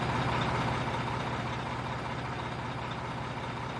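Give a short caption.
Toy freight train running, with fast, even clicking and steady whining tones.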